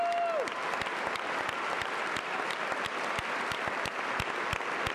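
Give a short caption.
Audience applauding steadily in a large hall.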